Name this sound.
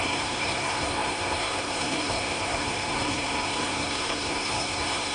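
table saw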